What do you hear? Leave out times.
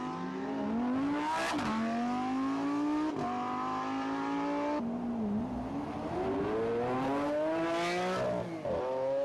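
Supercars, Lamborghinis among them, accelerating hard away one after another. The engines rev up through the gears, each climb in pitch dropping back sharply at the upshift.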